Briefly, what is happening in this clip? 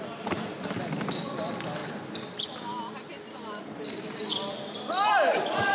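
Basketball game play in a large gym: the ball bouncing on the wooden court, with players calling out across the hall.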